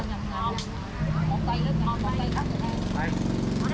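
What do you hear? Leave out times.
A motor vehicle's engine running close by.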